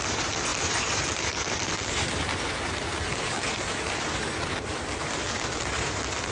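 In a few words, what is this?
rain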